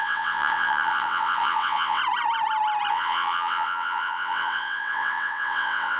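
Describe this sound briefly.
Police car sirens sounding together.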